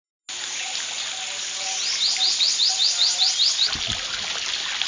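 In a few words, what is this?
fountain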